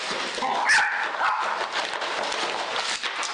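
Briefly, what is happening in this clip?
A dog tearing and shaking cardboard boxes, the cardboard crackling and ripping throughout.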